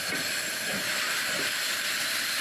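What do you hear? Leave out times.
W-class 4-8-2 steam locomotive working slowly uphill with a train, steam hissing loudly around it, with scattered knocks and clanks through the hiss.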